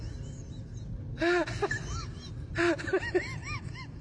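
Puppy whimpering: short high-pitched cries that rise and fall, a few about one and a half seconds in and a longer run of them near the three-second mark.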